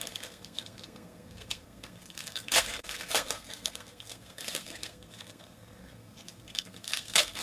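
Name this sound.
foil wrapper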